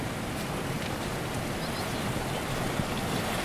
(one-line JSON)
{"date": "2011-07-08 18:02:00", "description": "Zugangsweg zum Alphotel, der Mond soll hier betörend scheinen, noch ist es ein wenig bedeckt, doch heute ist Halbmond, wird werden sehen, die Luft ist geschmeidig udn rein", "latitude": "46.41", "longitude": "7.77", "altitude": "2048", "timezone": "Europe/Zurich"}